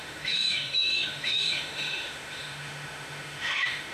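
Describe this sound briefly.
Sulphur-crested cockatoos calling.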